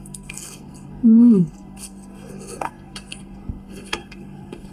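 Close-up eating sounds: a mouthful of fresh vegetable salad being chewed, with scattered crisp clicks and crunches. About a second in comes a short, loud hummed "mm" that falls in pitch.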